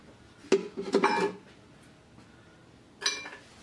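Kitchenware clinking and knocking at a mixing bowl on the counter: a sharp knock under a second in, a quick run of ringing clinks just after, and one more ringing knock a little after three seconds.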